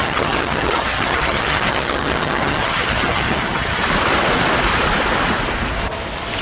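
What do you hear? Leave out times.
Small waves breaking and washing up on the shore, with wind.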